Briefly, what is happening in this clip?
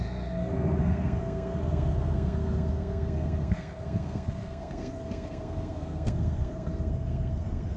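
Small boat's outboard motor running steadily under way, with a constant whine over a low rumble. The sound starts and cuts off abruptly.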